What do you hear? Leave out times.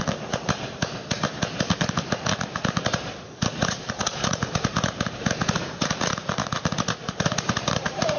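Professional fireworks display: a dense, continuous barrage of crackling and bangs from ground fountains, rising comets and aerial shells.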